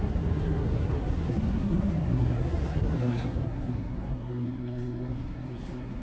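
An engine hums steadily, its note stepping higher about two and a half seconds in and growing a little fainter toward the end.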